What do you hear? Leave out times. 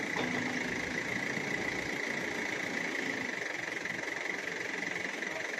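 Heavy diesel engine idling steadily, with a constant high-pitched whine over it.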